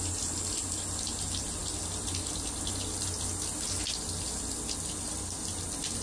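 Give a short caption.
Water running steadily from a tap, with scattered faint clicks.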